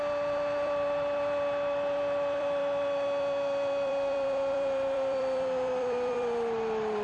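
A Brazilian football commentator's long held 'gooool' cry for a goal: one unbroken shouted vowel at a steady pitch that sags and trails off near the end.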